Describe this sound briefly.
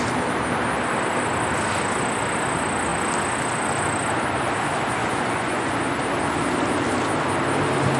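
Steady outdoor background hiss.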